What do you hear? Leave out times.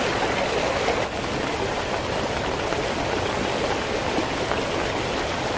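Swollen, muddy river rushing past in heavy rain, a steady rushing noise of flowing water and falling rain.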